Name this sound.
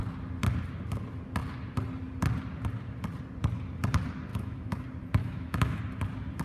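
basketball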